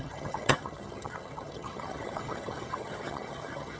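Hot oil bubbling and crackling in a frying pan, heated for a roux (zaprška). There is one sharp knock about a second in.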